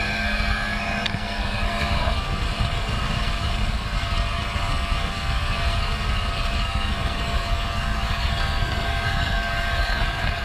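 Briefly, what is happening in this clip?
Outboard motor of a speedboat running at a steady high speed, its pitch holding level, with water and wind rushing past the hull.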